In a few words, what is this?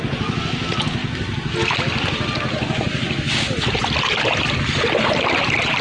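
water splashing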